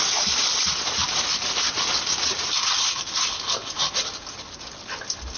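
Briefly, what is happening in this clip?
Disposable plastic gloves crinkling and rustling in uneven bursts as hands roll and press rice-cake dough into long ropes on a silicone mat.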